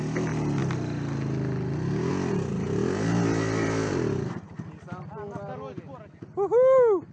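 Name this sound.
motorcycle engine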